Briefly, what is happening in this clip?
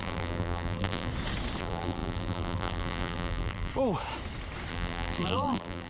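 Wind rushing over a body-mounted action camera's microphone as a Rose Soul Fire freeride mountain bike descends a rooty dirt trail, with the tyres rolling and the frame and chain rattling over small bumps. The noise is steady, with many small knocks along the way.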